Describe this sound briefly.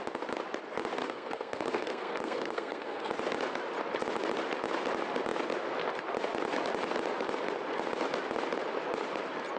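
Fireworks: a dense, continuous barrage of aerial shells bursting, packed with crackles and pops.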